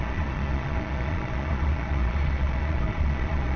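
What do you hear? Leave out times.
Steady low mechanical rumble, like engine or traffic noise.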